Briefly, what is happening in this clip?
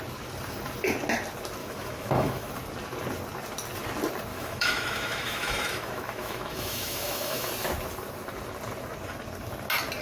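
A metal spoon clinking and scraping against a stainless steel frying pan as shrimp paste is added to sautéing pork, over a steady low cooking hiss.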